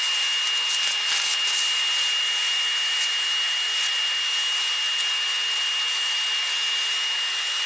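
Workshop vacuum running steadily with a constant high motor whine, its bare hose with no nozzle sucking dust and grit off the floor, with faint scattered crackles of debris going in during the first few seconds.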